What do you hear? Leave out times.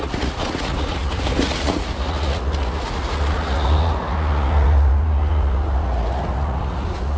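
A mountain bike rolling along a dirt trail strewn with dry leaves: the tyres crunch over leaves and ground while the bike rattles and knocks over bumps, and wind rumbles on the microphone.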